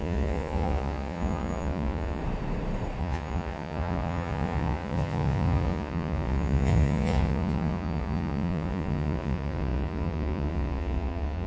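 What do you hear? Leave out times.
City bus engine running close ahead in slow street traffic, a steady low rumble.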